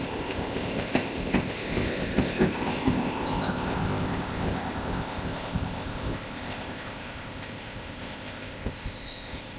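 Small diesel shunting locomotive hauling a passenger coach past, its engine a steady low drone under irregular wheel clatter over rail joints and points. The clatter thins out and the whole sound fades in the second half as the train moves away.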